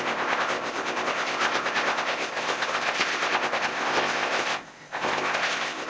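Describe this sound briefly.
A soapy, foam-covered rug being scrubbed hard by hand with a scrubber, making a dense, rapid scratching that runs on with several brief breaks.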